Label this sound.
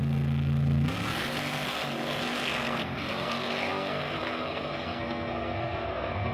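race car engine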